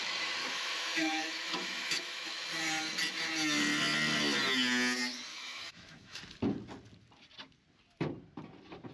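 Handheld cordless power tool running loudly against the aluminium floor frame of a small tinny, its pitch wavering under load, and cutting off about six seconds in. Then a few separate knocks and clunks as a timber floor sheet is handled in the aluminium hull.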